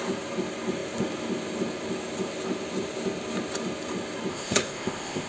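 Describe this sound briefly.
WEISAN WM210V800 mini lathe running.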